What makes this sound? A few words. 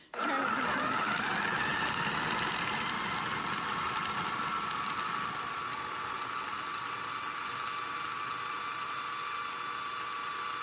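food processor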